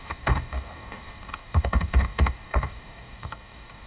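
Typing on a computer keyboard: irregular keystrokes, sparse at first and coming in quicker clusters through the middle.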